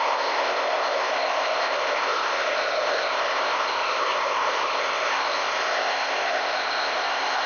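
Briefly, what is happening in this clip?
Well drainage pump running steadily as it pumps spring water out of the well, a constant even rushing noise.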